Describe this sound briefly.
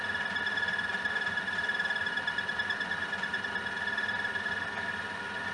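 Metal lathe running, its chuck spinning an aluminium bar while a cutting tool turns down the bar's outside diameter.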